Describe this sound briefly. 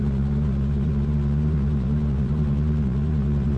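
Magni M16 gyrocopter's engine and pusher propeller running steadily at reduced power while descending to land.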